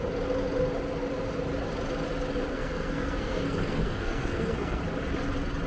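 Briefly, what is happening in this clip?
Steady city street noise with a continuous mechanical hum, typical of a train running on an elevated railway line.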